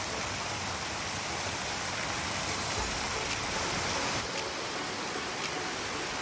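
River water rushing steadily over a low weir and between rocks, with a brief low bump about three seconds in.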